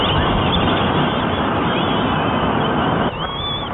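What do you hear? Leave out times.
Birds calling over a busy outdoor background.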